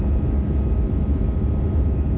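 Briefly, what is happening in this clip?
Steady cabin noise inside an Airbus A320-214 in flight: a deep, even drone of airflow and its CFM56-5B turbofan engines, with a faint steady whine above it.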